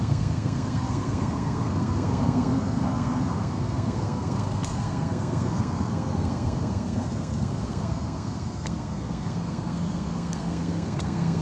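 Steady low background rumble with a few faint clicks, and a low hum coming in near the end.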